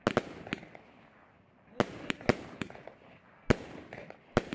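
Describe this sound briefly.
Consumer firework battery (cake) firing aerial shots.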